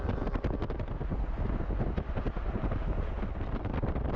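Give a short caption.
Road and wind noise from a moving car.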